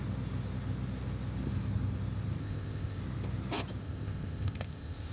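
Heavy diesel engines of sugarcane harvest machinery running steadily with a low hum, with one sharp click about three and a half seconds in.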